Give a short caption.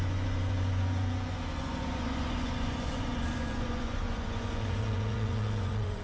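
Cat 730 articulated dump truck's diesel engine running as the truck is driven slowly, heard from inside the cab. The low engine drone swells and eases several times.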